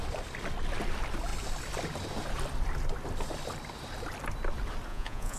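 Small waves lapping and slapping against the hull of a bass boat, a continual run of small irregular splashes over a low rumble.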